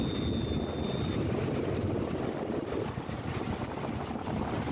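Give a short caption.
City bus heard from inside the cabin while driving: the engine runs, the body rattles, and tyres rumble on the road.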